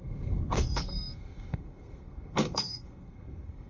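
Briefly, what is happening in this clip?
Battery spot welder re-tacking a rusty nickel strip onto 18650 cells, which had not been making connection.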